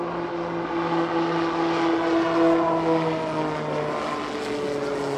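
A Beechcraft Starship's twin pusher turboprops running as it flies past: a steady propeller hum that grows louder toward the middle and then drops in pitch as the aircraft goes by.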